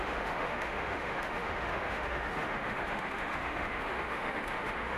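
O-gauge model passenger train running on plastic three-rail track, a steady rolling rumble and hiss from the wheels and motors. Near the end a brief pitched tone comes in over it.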